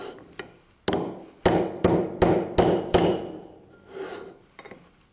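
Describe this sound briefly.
A hammer striking a steel nail-puller bar held on the steel ferrule of a Japanese chisel's wooden handle, driving the ferrule down the handle.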